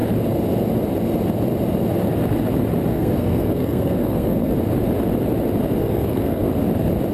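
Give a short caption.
Ultralight aircraft's propeller engine running steadily in flight, a constant drone mixed with wind rush past the airframe.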